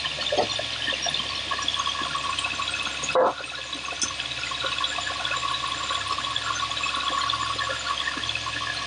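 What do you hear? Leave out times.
Band sawmill running and sawing timber on a log carriage: a steady hiss.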